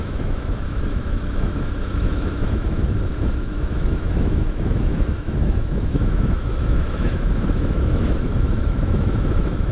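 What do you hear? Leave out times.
Yamaha FZS V3 motorcycle's single-cylinder engine running steadily at riding speed, recorded on board with constant wind rush on the microphone.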